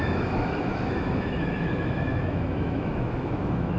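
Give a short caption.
JR East E235-1000 series Yokosuka/Sobu Line train running into an underground station platform and slowing to a stop, with faint brake and wheel squeal.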